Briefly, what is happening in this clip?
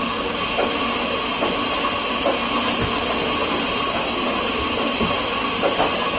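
Small Bassett-Lowke twin-cylinder, Tangye-style horizontal model steam engine running on steam, with a fast, even exhaust beat and hiss.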